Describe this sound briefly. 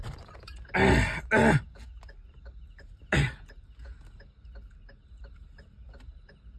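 A man coughing and clearing his throat loudly after a long swig of neat whisky from the bottle.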